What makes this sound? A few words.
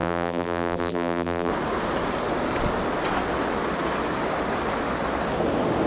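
river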